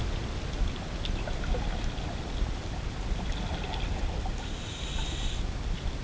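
Underwater ambience as heard by a camera below the surface: a steady low rumble with faint scattered clicks. About four and a half seconds in comes a hiss lasting about a second, typical of a scuba diver's regulator breath.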